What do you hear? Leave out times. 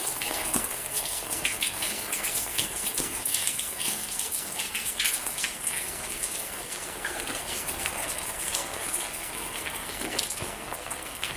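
Steady rain, with many separate drops hitting hard surfaces and puddles close by.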